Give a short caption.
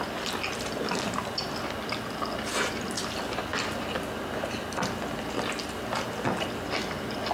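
Close-up eating sounds: two people chewing rice and oxtail stew, with many small, irregular mouth clicks and smacks.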